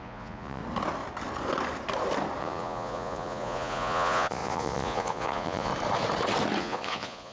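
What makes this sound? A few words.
skateboard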